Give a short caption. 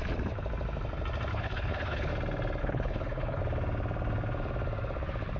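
Outboard motor of a small open fishing boat running steadily under way, with a fast, even beat.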